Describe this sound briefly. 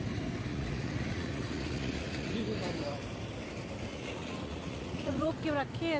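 A motor vehicle engine running close by.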